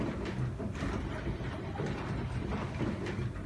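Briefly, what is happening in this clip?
Fully automatic crimping machine for 16A plug inserts running: a steady mechanical clatter with a few sharper clicks.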